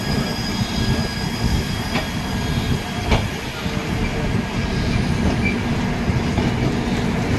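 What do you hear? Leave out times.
Rajdhani Express LHB passenger coaches rolling past as the train pulls out: a steady rumble of wheels on the rails, with occasional sharp clicks as wheels cross rail joints.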